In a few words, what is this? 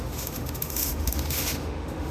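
rumble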